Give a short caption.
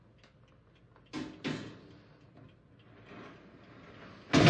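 Objects being handled in a room: scattered clicks and knocks after a quiet start.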